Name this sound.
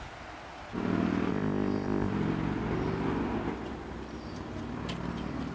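car engine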